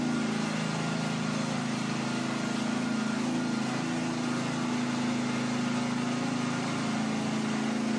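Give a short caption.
Engine of a self-propelled hazelnut harvester running steadily as the machine is driven and manoeuvred.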